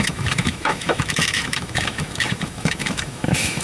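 Hard plastic parts of a DX Great Sungard transforming toy robot clicking and tapping as it is handled and adjusted, a series of light scattered clicks with one sharper click about a second in.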